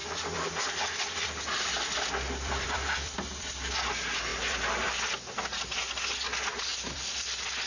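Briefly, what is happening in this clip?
Compressed air hissing steadily from an airline, blowing dust out of a commercial bottle cooler's compressor and condenser compartment; the hiss rises and dips slightly in strength.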